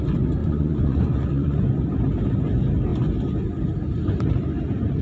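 Steady low rumble of a moving vehicle and its tyres on a concrete road, heard from on board.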